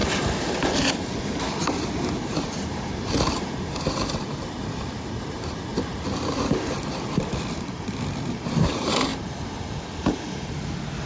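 Handling noise of a camera moving inside an aluminium aircraft wing: scattered light scrapes and small clicks, with one sharp tap about seven seconds in.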